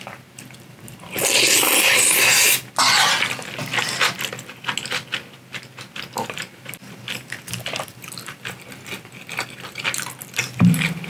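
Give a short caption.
Close-miked eating of spicy instant ramen and kimchi: three long, loud noisy slurps.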